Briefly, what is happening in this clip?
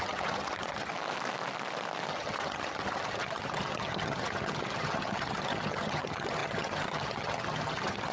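Steady rain falling, with many separate drops tapping on a nylon tarp.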